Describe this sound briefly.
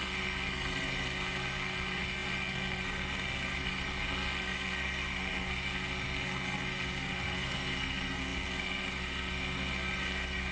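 Skyrider ultralight aircraft's engine and propeller running steadily in flight, heard on board with a rush of wind.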